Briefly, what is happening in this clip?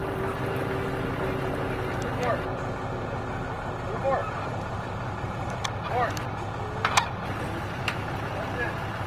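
A steady low motor hum with scattered sharp knocks.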